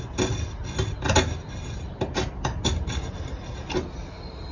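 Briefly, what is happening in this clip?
A small file rasping in short, gentle strokes across the steel spine of a machete, its corner cutting a thumb-grip groove.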